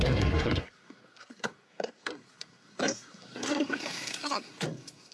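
Hyundai Santro Xing cabin noise while driving: engine and road noise with the rattling the owner hears from under the dashboard while the car runs. About half a second in it cuts off abruptly, leaving a quieter cabin with scattered clicks, rattles and short rustling bursts.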